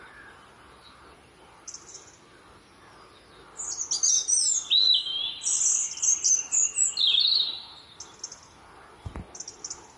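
A songbird singing in the dark: a burst of varied high whistled phrases with rising and falling notes in the middle, lasting about four seconds, with short high chirps every couple of seconds before and after, over faint steady background noise.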